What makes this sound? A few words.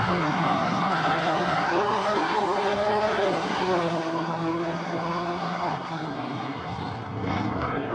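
drag car engine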